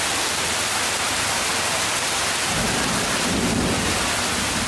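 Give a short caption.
Heavy rain pouring steadily onto a flooded street, a dense, even hiss.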